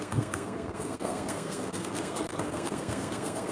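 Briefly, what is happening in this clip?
Hand whisk beating ghee and sugar in a stainless steel bowl: continuous rapid scraping strokes of the wires against the metal.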